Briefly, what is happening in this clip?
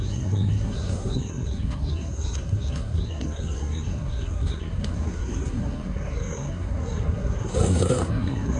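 Insects droning steadily on one high note over a low background rumble.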